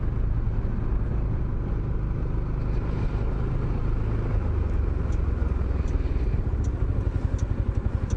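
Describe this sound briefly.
A maxi-scooter's engine running while it is ridden, with wind and road noise.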